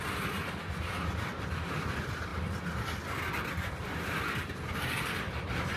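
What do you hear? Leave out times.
Tank cars of a freight train rolling past at speed: a steady rumble of steel wheels on rail with clacking over the rail joints.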